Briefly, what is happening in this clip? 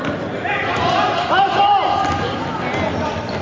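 A basketball dribbled on a hardwood gym floor, thudding repeatedly, with indistinct voices calling out, all echoing in a large hall.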